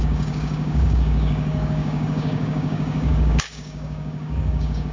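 A single air-rifle shot about three seconds in, one short sharp report, fired at a tree sparrow on the roof tiles; the shot hits and drops the bird. Beneath it, a steady low hum and rumble.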